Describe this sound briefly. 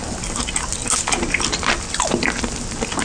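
Close-miked chewing of a warm piece of pan-grilled cheese. It comes as a continuous, irregular run of small wet clicks and crunching bites.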